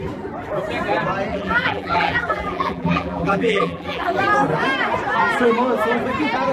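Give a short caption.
Crowd chatter: many adults and children talking and calling out at once in a large room, without a pause.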